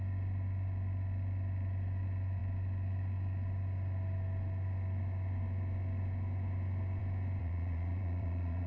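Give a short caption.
Motorboat engine running steadily at speed while towing a tube, a constant low drone.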